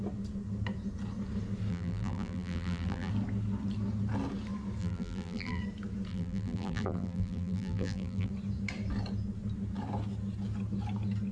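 Steel ladle stirring thick masoor dal in a steel pot, with scattered soft taps and scrapes against the pot, over a steady low hum.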